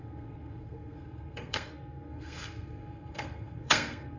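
Craftsman 1842 chainsaw being pull-started on choke without the engine firing: a short noisy rush of a starter-cord pull about halfway through and a few sharp clacks, the loudest near the end, over a faint steady hum.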